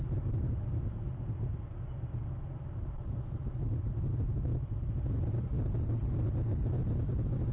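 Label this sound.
rumble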